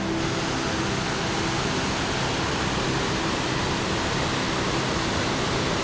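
Waterfall: a steady, dense rush of water pouring over a rock ledge into a pool.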